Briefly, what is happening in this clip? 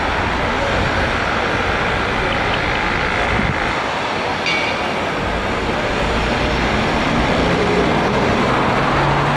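Steady outdoor traffic noise from a city street, with faint voices now and then.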